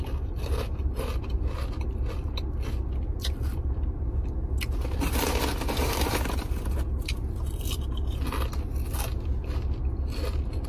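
Sun Chips being bitten and chewed, with crisp crunches scattered through. A steady low hum runs underneath.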